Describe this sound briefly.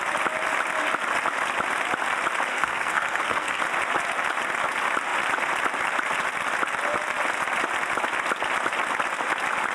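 Audience applauding steadily, a dense sustained clapping.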